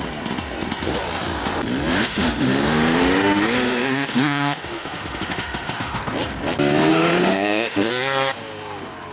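Motocross dirt bike engines revving, their pitch rising as they accelerate and falling away again, over and over. The sound changes abruptly about four and a half and eight and a half seconds in.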